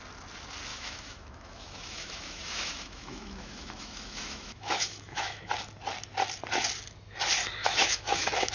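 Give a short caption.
Hands handling a plastic bag and fresh greens at a plastic basin: crinkling and crunching.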